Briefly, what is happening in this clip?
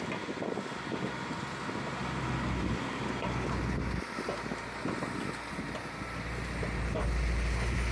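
Heavy earthmoving machinery at work: a diesel engine running.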